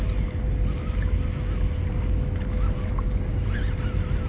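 Wind rumbling on the microphone over a steady, constant engine hum from boats on the water.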